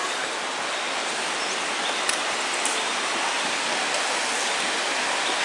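Steady rush of a mountain river running through the canyon below.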